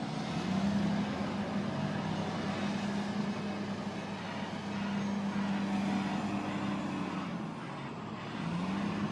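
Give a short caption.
Heavy diesel earthmoving machinery, a Caterpillar excavator working with a dump truck, running loud and continuously.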